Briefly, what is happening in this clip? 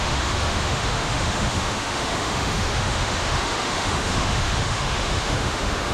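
Mountain waterfall pouring down over rocks: a loud, constant rushing noise that does not let up.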